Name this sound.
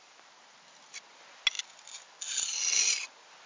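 hand tool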